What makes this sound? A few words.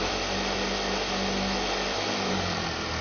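small engine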